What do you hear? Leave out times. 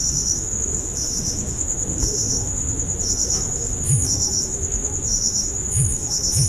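Crickets chirping steadily in the background.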